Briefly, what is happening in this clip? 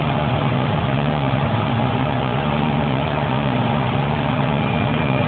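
Steady low electrical hum with a faint even hiss, typical of an aquarium's running filter pump.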